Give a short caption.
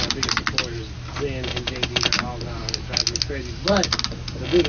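Low, indistinct voices talking, with bursts of rapid, irregular clicking and tapping over them.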